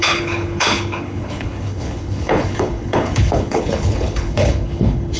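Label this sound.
kitten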